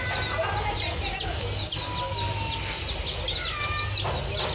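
A brood of young chicks peeping continuously, with many short, high-pitched cheeps overlapping. A low, steady hum runs underneath.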